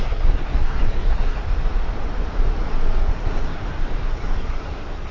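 Wind buffeting the microphone with a loud, steady low rumble, with sea waves washing against the embankment underneath.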